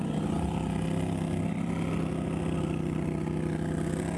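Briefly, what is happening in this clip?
Can-Am Renegade ATV engine running steadily under moderate throttle, heard close up from on board, its pitch rising and dipping a little as the rider eases on and off the gas.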